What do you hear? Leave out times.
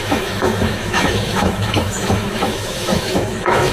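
Wooden spatula stirring and scraping a thick gongura paste around a non-stick kadai, with irregular knocks of the spatula against the pan.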